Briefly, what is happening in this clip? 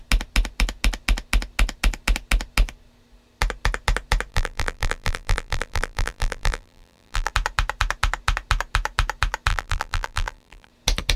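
GAS67 mechanical keyboard built for a poppy, clacky sound (Akko CS White switches, ABS doubleshot keycaps, PE foam and tape mods) being typed on.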